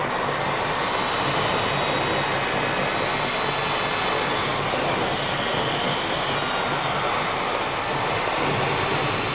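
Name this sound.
electric planer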